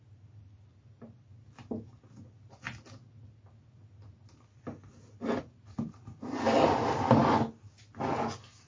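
Handling of craft materials and tools on a work table: scattered light clicks and taps, then about a second of rustling around six seconds in and a shorter rustle near the end.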